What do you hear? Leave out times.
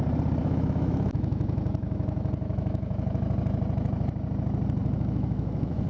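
Harley-Davidson V-twin motorcycle engine running steadily under way, at an even pitch throughout.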